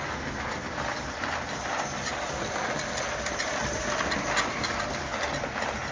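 Bing gauge 1 live steam locomotive, from around 1912, running on metal track: a steady rattling clatter of wheels on rail with many small clicks, growing a little louder about four seconds in as it passes close.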